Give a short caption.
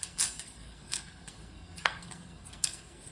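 Irregular scratchy rustles and sharp clicks as a ragdoll kitten paws and scrabbles inside a fabric cat tunnel.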